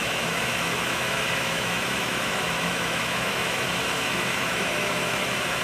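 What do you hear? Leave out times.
Dirt bike engine revving.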